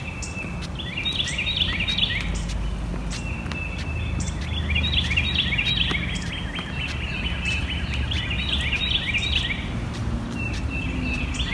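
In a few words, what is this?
bird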